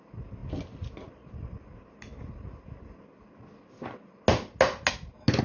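A cooler fan motor with its through-bolts removed, knocked lightly to free the end cover and rotor from the housing. First a few seconds of rough handling and scraping, then about five sharp knocks close together in the last two seconds.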